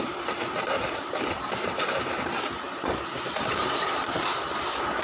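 A cardboard box and a plastic toy car being handled as the car is slid out of the box: scraping and rustling with scattered light clicks and knocks, the sharpest knock about three seconds in.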